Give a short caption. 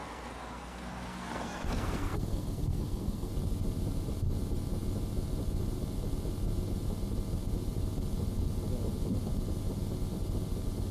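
Outdoor location sound: wind buffeting the microphone over a steady low mechanical rumble with occasional soft knocks.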